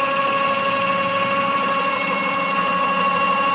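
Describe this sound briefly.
Metal-spinning lathe running with a steady whine while a hand tool is held against the turning copper workpiece. A higher scraping tone from the tool on the metal comes and goes, with a few sharp clicks.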